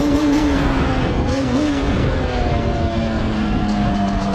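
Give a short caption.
Yamaha Banshee 350's twin-cylinder two-stroke engine running at a steady cruise, its pitch wavering.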